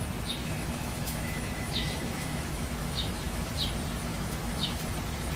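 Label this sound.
bird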